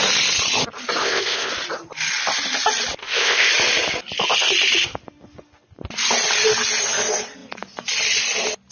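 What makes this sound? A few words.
hiss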